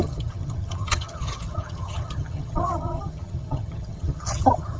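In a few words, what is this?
chicken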